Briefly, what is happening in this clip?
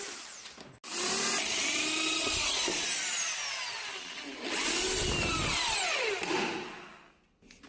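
Corded electric drill boring into teak wood blocks. The motor runs steadily.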